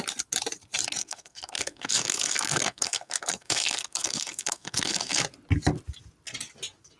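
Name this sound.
card pack wrapper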